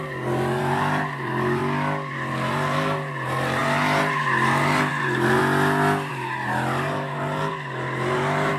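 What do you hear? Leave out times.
Pickup truck doing a burnout and donuts: the engine is held at high revs, its pitch dipping and climbing back again and again as the spinning rear tires squeal and hiss.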